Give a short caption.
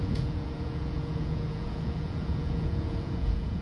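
Trolleybus interior while running.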